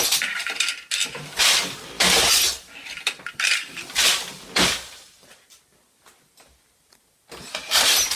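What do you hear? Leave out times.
An 8-harness floor loom being woven on.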